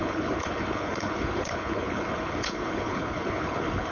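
Plastic rocker switch on a Total heat gun clicking as it is flipped between its off, I and II settings: four sharp clicks in the first three seconds, over a steady rushing noise.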